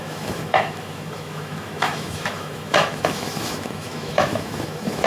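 Stainless steel rolling pin knocking against a steel plate as dough is rolled out: about seven sharp, irregular clacks, roughly one a second.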